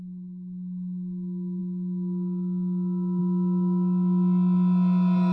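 A sustained low tone on one steady pitch with ringing overtones, swelling steadily louder and brighter as higher overtones come in.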